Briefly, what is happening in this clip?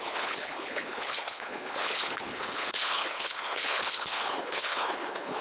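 Water splashing and sloshing as someone wades through shallow, flooded marsh water.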